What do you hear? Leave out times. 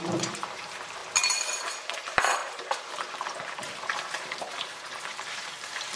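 Beaten egg sizzling in hot oil in a wok, stirred and scrambled with a wooden spatula.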